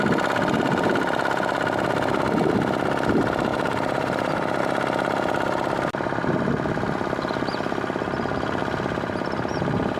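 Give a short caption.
Single-cylinder Kubota ZT155 diesel engine of a two-wheel walking tractor, running steadily under load as it drags a leveling board through paddy mud.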